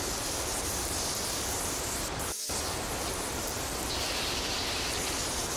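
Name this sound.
rain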